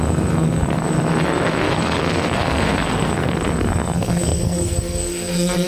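Multirotor drone's electric motors and propellers humming steadily, with a rushing noise of wind on the onboard camera's microphone in the middle. About four and a half seconds in, the rushing fades and the motors' hum tones stand out more clearly.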